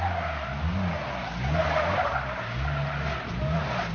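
Three-wheeled Polaris Slingshot doing donuts: its rear tyre squeals on the asphalt while the engine revs up and down several times.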